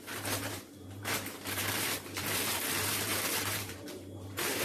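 Plastic instant-noodle packet crinkling as it is shaken out over a pan to empty the small broken noodle bits, in several rustling bursts, over a low steady hum.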